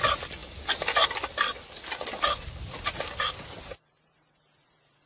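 Metal pieces clinking and rattling as they are handled, a quick run of light clinks that cuts off abruptly about three and a half seconds in, leaving near silence.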